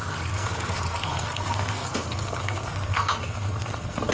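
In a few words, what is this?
frying egg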